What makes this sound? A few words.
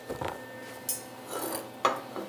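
welder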